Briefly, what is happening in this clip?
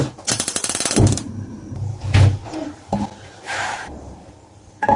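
A utensil stirring milk in a plastic jug.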